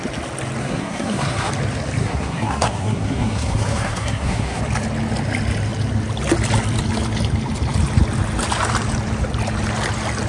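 A low, steady motor hum, with wind buffeting the microphone.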